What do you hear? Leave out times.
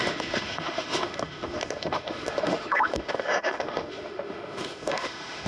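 Close handling noise from a small action camera being fiddled with at chest level: clothing rustle and a run of small plastic clicks.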